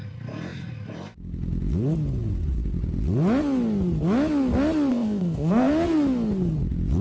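Motorcycle engine revved hard about six times, each rev a quick rise and fall in pitch, starting suddenly about a second in; the last rev is the loudest.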